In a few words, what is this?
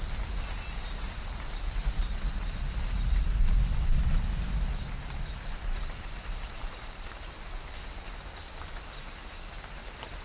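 thunderstorm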